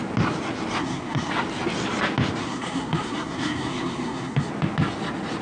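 Chalk writing on a chalkboard: faint, irregular taps and short scrapes of the chalk as words are written.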